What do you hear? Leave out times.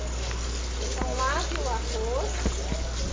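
Tap water running onto rice in a plastic colander as it is rinsed, a steady hiss coming through the played-back tutorial.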